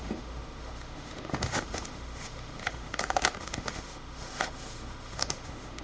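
Trading cards and their foil pack wrappers being handled: soft, scattered crinkles and clicks in short clusters, about one and a half, three and five seconds in.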